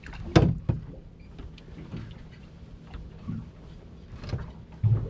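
Knocks and low thuds on a small fishing boat as an angler handles rod, reel and landing net. One sharp knock comes about half a second in, and heavier thuds near the end.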